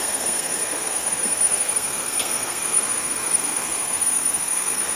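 Rainforest river ambience: water rushing steadily over shallow rapids, with a steady high-pitched insect drone above it.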